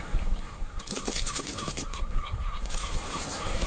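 A bird giving a quick series of short honking calls, about three a second, over intermittent hiss like breaking surf.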